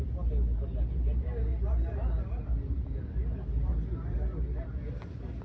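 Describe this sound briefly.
Steady low running rumble inside a moving Vande Bharat train coach, with voices talking over it throughout.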